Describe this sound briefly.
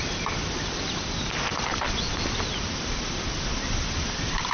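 Small birds chirping in open countryside, with a few soft handling clicks from the rifle.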